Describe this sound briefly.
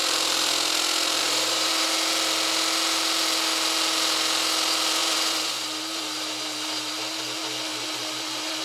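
Milwaukee 2802 cordless hammer drill running continuously under load, boring a masonry bit into concrete, pushed beyond its rated capacity.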